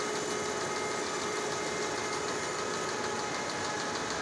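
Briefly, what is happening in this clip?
Hunkeler paper-finishing line running steadily at about 70 metres a minute, feeding a web of paper through its perforating, folding and cutting sections: a continuous, rapid machine clatter with a few steady humming tones.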